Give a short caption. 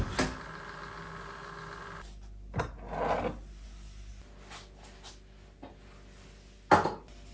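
Electric milk frother whisking milk.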